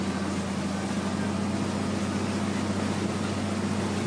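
Motorboat engine running steadily under way with a constant low drone, over the rush of churning wake water.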